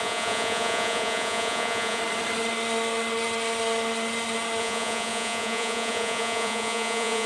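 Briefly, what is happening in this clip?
Electric blender motor blending a chocolate milkshake.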